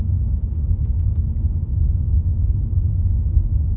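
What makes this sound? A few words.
car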